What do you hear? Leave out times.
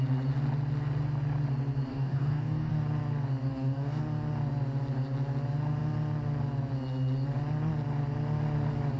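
Tarot 680 Pro hexacopter in flight, its electric motors and propellers humming close to the onboard action camera. The pitch wavers up and down as the motor speeds change.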